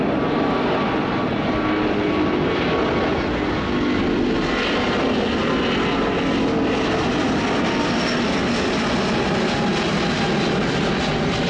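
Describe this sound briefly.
Airbus A350-941's Rolls-Royce Trent XWB turbofan engines at takeoff thrust as the airliner climbs out close overhead: a loud, steady rushing noise.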